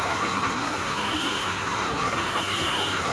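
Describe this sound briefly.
Street commotion: overlapping raised voices of several people over running vehicle engines, with a few short car-horn toots.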